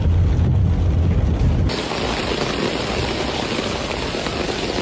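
For about the first two seconds, a low rumble inside a car driving through floodwater. Then an abrupt cut to heavy rain pouring onto flooded pavement, a steady, even hiss.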